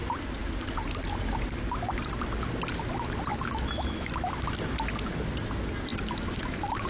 Casa del Reloj, fountain, thin stream
21 November 2010, ~14:00